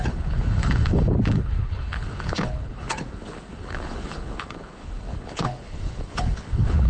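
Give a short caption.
Footsteps crunching across snow-covered lake ice, with a steel ice spud knocking and jabbing into the ice in many short, irregular strikes.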